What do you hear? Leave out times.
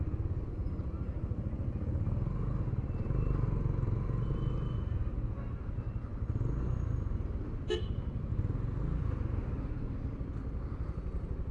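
Yamaha SZ-R motorcycle's single-cylinder engine running at low speed, under a steady low rumble of wind and traffic.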